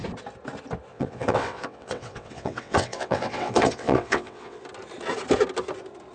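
Scattered light knocks and clicks, about seven of them, from the bathtub and tools being handled and shifted.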